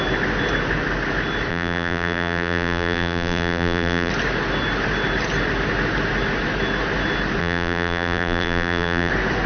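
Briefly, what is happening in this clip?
Heavy vehicle or machinery running steadily, with a high-pitched reversing alarm beeping in runs with short gaps.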